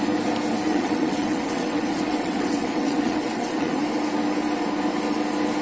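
Washing machine running: a steady hum with one constant tone under it.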